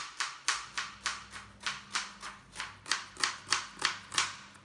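Kitchen knife slicing a red onion on a plastic cutting board: quick, even knife strokes against the board, about four a second, stopping near the end.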